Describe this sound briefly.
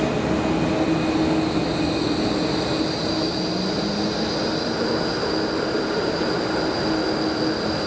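A Melbourne tram running on rails.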